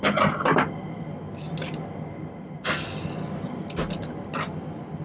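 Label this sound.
hand tools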